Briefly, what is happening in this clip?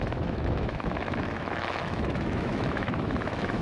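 Wind buffeting the microphone over the distant sound of a small helicopter flying low.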